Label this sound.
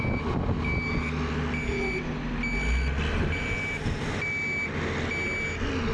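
back-up alarm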